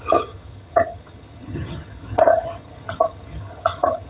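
Wooden rolling pin rolling out wheat dough on a round wooden board, giving short irregular knocks and thuds as the pin moves and taps against the board, about eight in all. The loudest knock comes a little past the middle.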